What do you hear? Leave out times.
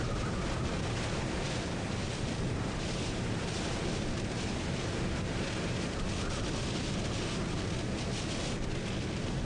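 Hurricane-force winds of Hurricane Ida's back eyewall rushing and gusting, buffeting the microphone with a deep rumble.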